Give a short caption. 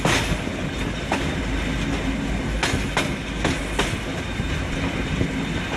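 EN57 electric multiple unit running at speed: a steady rumble with a faint low hum, and wheels clacking over rail joints at irregular intervals.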